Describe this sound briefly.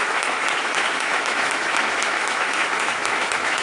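Large audience applauding steadily: many hands clapping in a dense patter.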